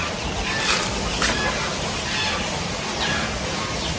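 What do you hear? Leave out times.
Farmyard birds calling: many short, scattered calls, with a few quick falling chirps.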